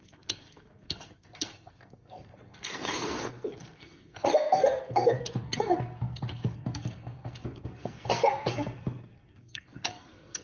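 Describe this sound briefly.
A man slurping and chewing hand-pulled noodles.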